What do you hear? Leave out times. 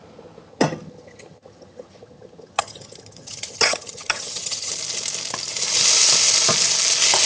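Potatoes scraped from a metal bowl with a spatula into a skillet of hot vegetable oil.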